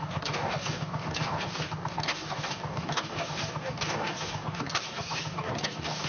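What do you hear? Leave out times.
Large National horizontal single-cylinder stationary gas engine running on wood-derived producer gas.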